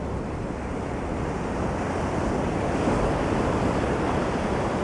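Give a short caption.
Ocean waves breaking and washing up a sandy beach.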